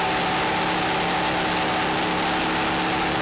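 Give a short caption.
Suzuki V-Strom's V-twin engine running steadily at cruising speed, under a loud rush of wind and road noise on a bike-mounted camera.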